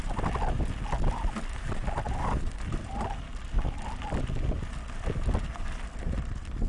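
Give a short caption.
Wind rumbling on the microphone and the rattle and knocking of a mountain bike riding fast over a bumpy dirt singletrack.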